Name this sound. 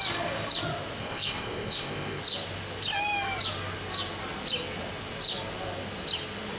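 cat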